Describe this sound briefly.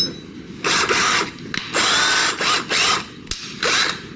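Yellow cordless drill boring into a softwood block: a few short trigger bursts.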